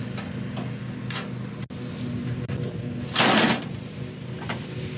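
Ford 3000 tractor's sheet-metal hood being lowered and its side panel pushed into place: light clicks, then a loud metal clatter about three and a half seconds in as the hood comes down. A steady low hum runs underneath.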